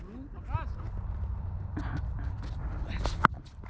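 Steady low rumble with faint, distant shouts of players, then about three and a half seconds in a single sharp crack of a cricket bat striking the ball, sending it high into the air.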